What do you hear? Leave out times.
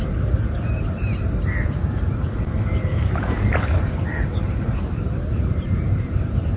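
Open-air ambience: a steady low rumble, with short bird chirps scattered throughout and a few sharp clicks.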